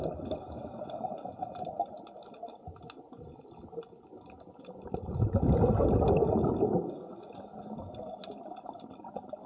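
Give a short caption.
Underwater sound of a diver's breathing.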